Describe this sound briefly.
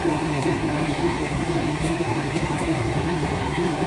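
Steady jet airliner cabin hum while taxiing, the engines at low taxi power with the cabin air system, carrying a constant low tone.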